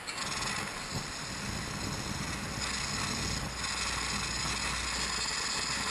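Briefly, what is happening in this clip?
Coleman G.I. pocket stove, a pumped pressure stove, burning with a steady hiss from its burner under a bowl of melting wax.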